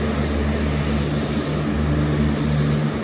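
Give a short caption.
Lockheed Martin C-130J Super Hercules taxiing, its four Rolls-Royce AE 2100 turboprops turning six-bladed propellers in a steady, deep drone.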